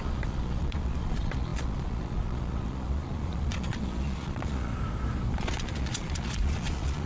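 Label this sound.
outdoor ambience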